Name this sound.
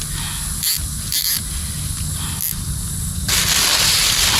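zip tie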